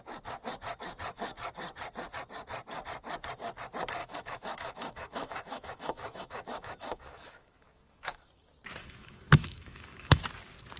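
Small hand saw cutting through a branch in fast, even strokes for about seven seconds. Then, after a short pause, four sharp chopping blows into wood about a second apart as firewood is processed.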